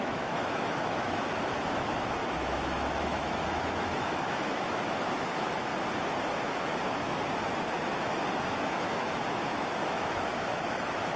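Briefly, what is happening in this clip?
Shallow river water rushing over rocks in a steady loud rush.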